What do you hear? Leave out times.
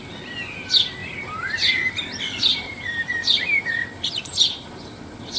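Small garden songbirds calling.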